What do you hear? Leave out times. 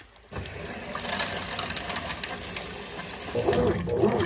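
Consul CWE13 top-loading washing machine agitating a duvet on its stain-removal cycle: water sloshing and churning with each short, even agitator stroke.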